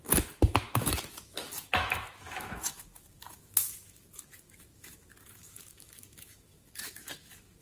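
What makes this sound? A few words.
slime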